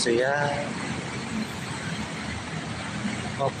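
Steady road traffic on a busy multi-lane city street: a continuous rush of passing cars and a city bus, with a low rumble underneath.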